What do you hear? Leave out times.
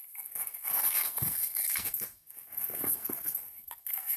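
A dog biting and chewing a tube-shaped roller, making irregular noisy bursts of gnawing and scuffling.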